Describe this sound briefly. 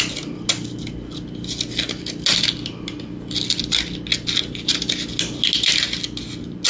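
Thin clear plastic protective film crackling and snapping as it is handled and its backing peeled off: clusters of short sharp crackles.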